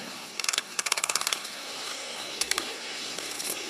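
Light metallic clicking and rattling as metal clamps are handled: two quick runs of rapid, even clicks about a second in, then a few single clicks.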